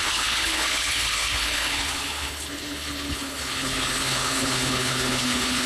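Einhell 18 V cordless hammer drill boring through a steel drywall floor track into a ceramic tile floor. It starts about a third of half a second in and runs continuously, its motor note sinking slightly in pitch under load.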